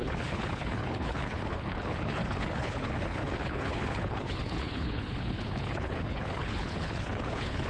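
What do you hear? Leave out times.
Heavy wind rushing over a microphone held outside a fast-moving Rajdhani Express train, with the train's steady running noise underneath.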